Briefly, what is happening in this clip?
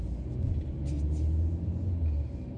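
Car driving along, heard from inside the cabin.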